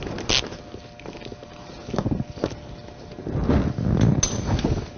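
Quarter-inch-drive hand ratchet with an 8 mm socket and extension loosening the bolts of a car's plastic under tray: scattered clicks of the ratchet, with scraping and rattling of the plastic panel.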